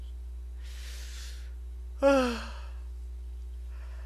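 A man draws a breath in, then lets out a short, loud sigh that falls in pitch, followed by a softer breath near the end.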